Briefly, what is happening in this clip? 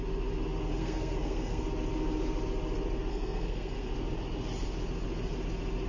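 John Deere tractor's diesel engine running steadily, heard from inside the cab.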